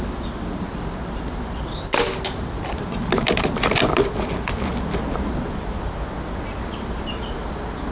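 A single shot from a CO2-powered Hämmerli 850 AirMagnum .177 air rifle, a sharp crack about two seconds in, followed over the next two and a half seconds by a quick run of quieter metallic clicks as the bolt is worked to chamber the next pellet.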